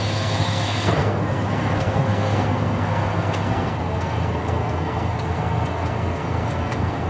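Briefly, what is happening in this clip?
Tracked scissors-bridge layer's engine running steadily while its hydraulics fold the bridge down onto the hull.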